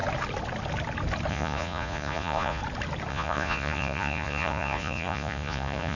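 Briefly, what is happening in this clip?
Steady trickling noise like running water.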